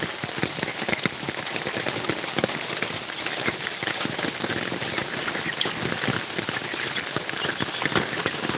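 Steady rain falling, a dense patter of drops.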